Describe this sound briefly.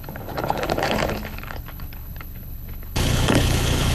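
A car tyre rolling slowly over objects and crushing them, with sharp cracks, snaps and crunches coming in several clusters. A car engine idles steadily and low underneath.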